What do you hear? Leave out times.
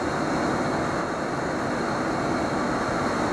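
Dainichi 55" x 240" heavy-duty lathe running, a steady dense mechanical drone.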